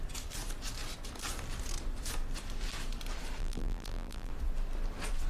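Paper banknotes being counted by hand: a run of crisp, irregular flicks and rustles of the notes, several a second.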